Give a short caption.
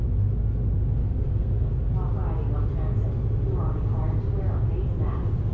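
Miami Metrorail train pulling into an elevated station, with a loud, even hiss.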